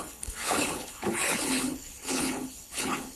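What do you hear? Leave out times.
Cow being milked by hand.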